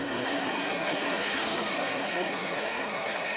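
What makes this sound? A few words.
freight train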